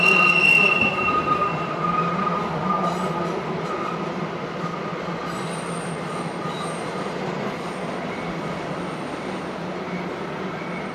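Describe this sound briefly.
Empty spine cars and flatcars of a BNSF intermodal train rolling past on a curve, wheels squealing in several steady high tones over the low rumble of the wheels on the rails.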